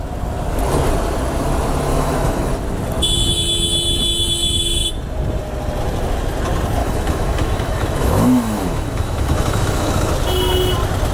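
Motorcycle riding through city traffic, its engine and road noise running steadily. A horn sounds for nearly two seconds about three seconds in, an engine revs up and back down briefly about eight seconds in, and a short horn beep comes near the end.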